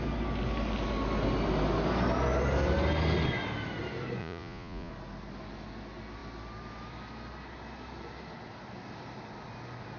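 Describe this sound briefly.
City bus engine rumbling loudly as the bus pulls away.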